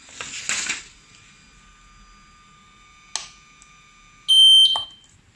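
Teeth-whitening lamp's control panel giving one loud, high beep about half a second long as its button is pressed; a faint steady whine stops just as it beeps. Short clicks come before and after, with a rustle near the start.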